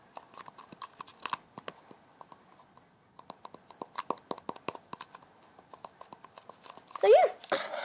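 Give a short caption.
Irregular light clicks and taps of hands handling a clay-covered plastic bottle.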